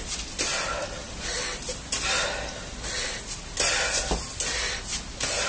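A man breathing hard from kettlebell-swing exertion, about four heavy breaths, one every second and a half.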